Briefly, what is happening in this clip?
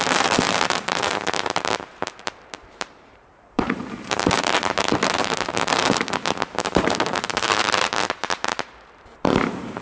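Pusteblume firework battery firing in about five waves of rising comets that break into dense white crackling, each wave starting abruptly and dying away.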